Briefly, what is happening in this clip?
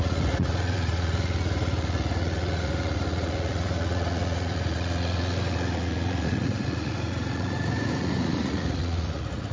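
Bajaj Pulsar 150's single-cylinder four-stroke engine running at low speed with a steady low thrum as the bike is ridden slowly.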